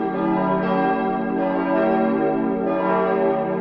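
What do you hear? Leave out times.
Church bells in full peal, all the tower's bells ringing together to call to Sunday service.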